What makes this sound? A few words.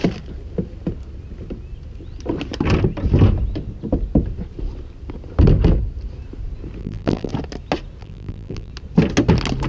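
kayak hull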